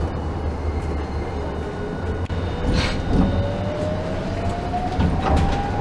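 Hiroshima tram's electric traction drive heard from the driver's cab as the tram picks up speed: a thin whine that rises steadily in pitch over the steady rumble of the wheels on the rails, with a few sharp clacks over rail joints.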